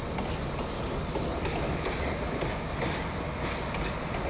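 Loaded freight wagons rolling past close by: a steady rumble, with the wheels clacking over the rail joints.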